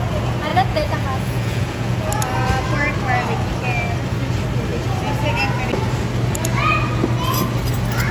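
Indistinct chatter of voices at the tables around, over a steady low hum, with a couple of light clicks.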